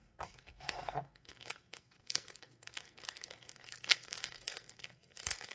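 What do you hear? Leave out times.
A foil wrapper on a pack of basketball trading cards being torn open and crinkled.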